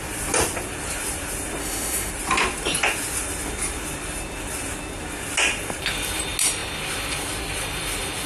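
About five sharp, separate metallic knocks and clinks: an elliptical trainer's steel frame parts being handled and fitted together, and bolts and washers being picked up.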